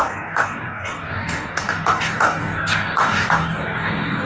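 Footsteps on hard tile paving: about eight sharp, irregularly spaced taps, each with a short ring.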